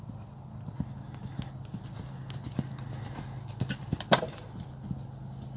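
Hoofbeats of a horse cantering on a sand arena, with a single sharp knock about four seconds in.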